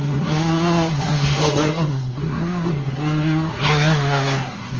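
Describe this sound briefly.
Off-road racing buggy engines revving hard as they race on a dirt track, the pitch climbing and dropping again and again through the gear changes.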